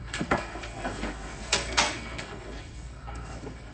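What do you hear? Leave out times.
Heavy-duty canvas soft-top hood being handled and unfolded by hand: thick fabric rustling and sliding, with a few short sharp knocks.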